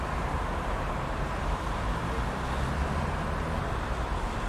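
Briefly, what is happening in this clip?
Road traffic noise: a steady wash of passing motor vehicles with a deep engine rumble underneath, no single vehicle standing out.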